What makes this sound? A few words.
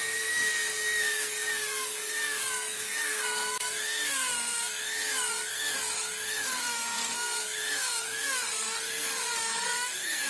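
power tool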